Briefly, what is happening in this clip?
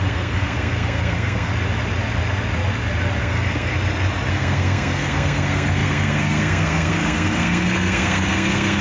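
International pulling tractor's 466 diesel engine under full load pulling a sled.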